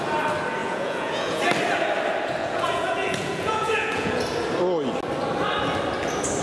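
Futsal ball kicked and bouncing on a wooden hall floor, among players' shouts that echo in a large sports hall.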